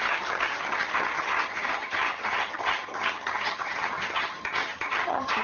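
Audience applauding, the dense clapping thinning out into scattered separate claps toward the end.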